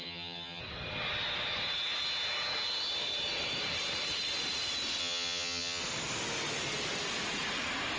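Boeing 777 on final approach passing low overhead. Its twin jet engines swell to a loud, steady rush about a second in, with a high whine running through it.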